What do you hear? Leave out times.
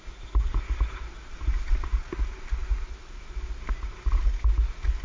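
Wind buffeting a helmet-mounted camera and the rattle of a downhill mountain bike running fast over a dirt trail, with sharp knocks as the wheels hit bumps.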